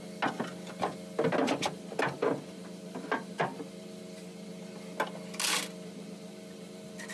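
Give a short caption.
Cordless drill driving screws into 2x4 framing lumber in short bursts, one after another.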